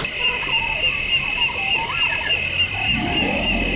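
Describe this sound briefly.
Insects chirping in a steady pulsing rhythm, with birds calling.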